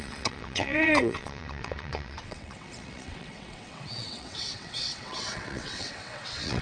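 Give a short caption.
A ridden horse's hooves clopping.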